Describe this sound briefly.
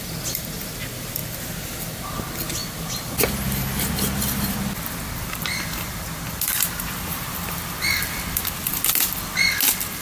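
Food-preparation sounds from kitchen utensils.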